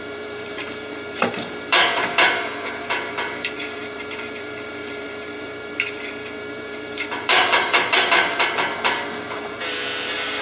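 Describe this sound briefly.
Light clicks and knocks of handling wire and a spool.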